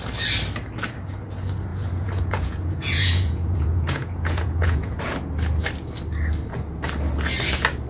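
A tarot deck shuffled overhand by hand: a quick, irregular run of soft card flicks and slaps. A low hum sounds underneath.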